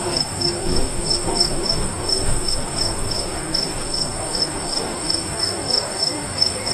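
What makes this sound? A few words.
cricket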